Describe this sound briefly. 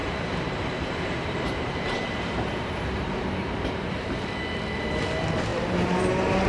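Milan street trams running on the rails, with wheels clattering over the track.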